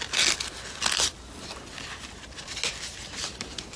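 Paper cards and envelopes rustling as they are unbundled and handled, with a single sharp click a little under three seconds in.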